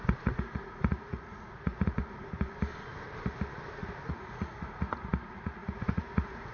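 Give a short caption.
A Raleigh Mustang Elite bicycle and its mounted camera rattling and knocking rapidly and irregularly as they jolt over rough road surface while riding, over a steady road hum.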